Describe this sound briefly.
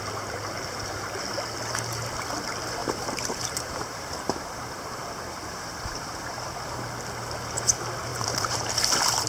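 Creek water running steadily while a heavy magnet on a rope splashes in and is dragged back through the shallow, rocky water.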